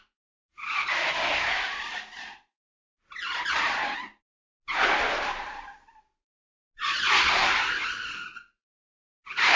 Screeching Tyres
A sequence of 16 tyre squeals that might be a useful accompaniment in a car chase scene. Each of the squeals is separated by some silence so should be easy to edit. All of the squeals go from right to left; just flip the channels if you need the opposite. If you need mono, mix the two channels together, there shouldn't be any phase cancellation issues.
These have actually been created by dragging a rubber hot water bottle over a tiled floor - this is an old Foley trick.
Recorded using a pair of Sennheiser MKH 8040s in XY configuration.
car-chase, screeching-tires, screeching-tyres, squealing, squealing-tyres, tires